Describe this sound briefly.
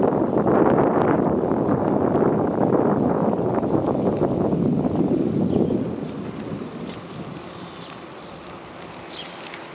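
Wind and riding noise on the microphone of a camera carried on a moving bicycle.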